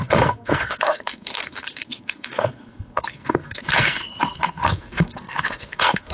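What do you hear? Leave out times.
Unboxing handling noise: cardboard packaging and plastic wrap crinkling and rustling, with sharp clicks and taps, as a trackball and its coiled USB cable are handled and lifted out of the box.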